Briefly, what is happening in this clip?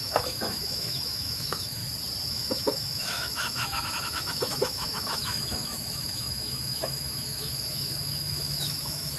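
Backyard ambience: chickens clucking on and off over a steady high-pitched insect buzz.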